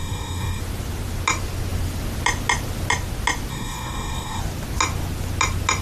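Key-press clicks from a tablet's on-screen keyboard as letters are tapped in: about nine short, sharp ticks at uneven spacing, in a few quick runs, over a faint steady low hum.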